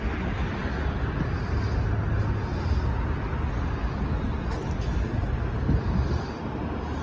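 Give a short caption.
City street ambience: a steady rush of traffic with wind buffeting the microphone.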